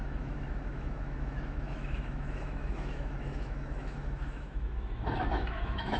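TEP70 diesel locomotive idling with a steady low drone. About four and a half seconds in, the drone gives way to a louder, rougher noise with some clicks.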